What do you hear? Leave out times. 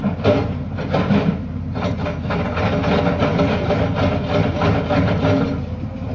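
Lonking excavator's engine running as its bucket works loose rock, with the clatter and scrape of stones.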